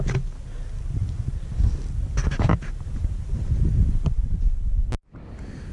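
Wind buffeting the camera's microphone, a loud, gusting low rumble with a few brief knocks of handling. It cuts off suddenly about four and a half seconds in.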